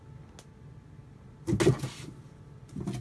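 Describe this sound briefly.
Kittens scrabbling over a cardboard box: irregular bursts of claws scratching and paws pattering on the cardboard, with a few sharper knocks.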